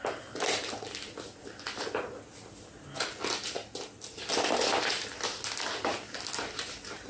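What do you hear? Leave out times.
A clear plastic sleeve and a fabric cross-stitch canvas being handled and folded: an irregular run of soft crinkles and rustles.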